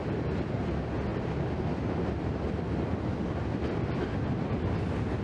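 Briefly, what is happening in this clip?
New York City subway train running into the station close beneath the listener, a loud, steady rush of steel wheels on the rails.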